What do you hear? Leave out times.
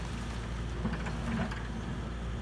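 SANY SY135C hydraulic excavator's diesel engine running steadily while it digs into shale.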